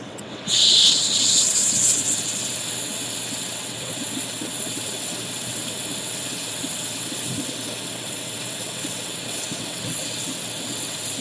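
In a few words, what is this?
soldering torch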